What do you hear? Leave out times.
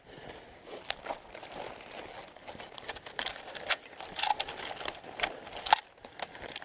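Dead, dry lower branches of spruce and balsam fir being snapped off and gathered by hand: a scattered series of sharp twig cracks and crackles over brushing and rustling through the branches, with some footsteps in snow.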